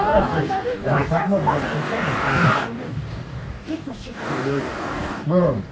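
A young bull breathing hard while men hold it down: two long rushing breaths about a second each, with men's voices calling over the struggle.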